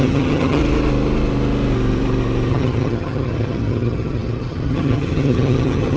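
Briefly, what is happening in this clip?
Adventure motorcycle engine running at low trail speed, revs rising and falling with the throttle.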